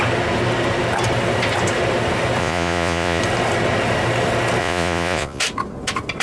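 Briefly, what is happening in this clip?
Walnuts boiling in a pot of water on the stove, a steady hiss and hum.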